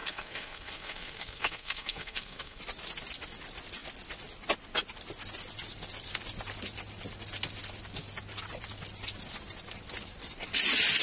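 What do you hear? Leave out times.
Hands kneading a wet pumpkin, egg and flour dough for gnocchi on a countertop, with about five short, loud noisy bursts spread through and quiet handling in between.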